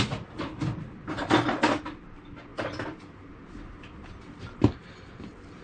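Handling noises of a small revolver and a screwdriver being worked at a bench while the cylinder crane screw is fitted: a string of clicks, scrapes and knocks, then one sharp knock about four and a half seconds in.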